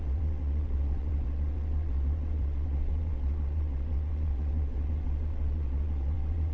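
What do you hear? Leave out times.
KiHa 47 diesel railcar running, heard from inside the car: a steady low engine drone with wheels on rail.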